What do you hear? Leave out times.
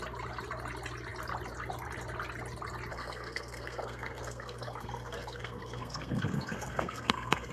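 Steady splashing trickle of water falling from a hang-on-back aquarium filter's outflow into a shallow pool, over a low steady hum.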